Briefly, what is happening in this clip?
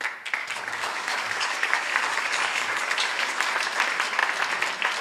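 Audience applauding: the clapping starts abruptly, holds steady.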